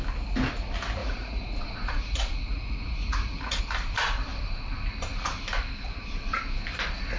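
Scattered light clicks and taps from a Husqvarna 450 Rancher chainsaw being handled with its engine off, over a faint steady hum.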